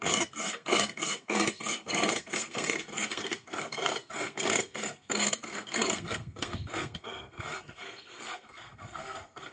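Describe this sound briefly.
Steel chisel shaving a wooden masher turning on a traditional bow lathe.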